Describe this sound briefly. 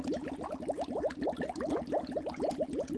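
Water bubbling and gurgling.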